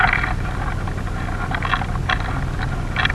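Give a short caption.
Bullfinches and siskins pecking and cracking sunflower seeds on a wooden feeder tray: a faint, irregular run of small clicks and crunches.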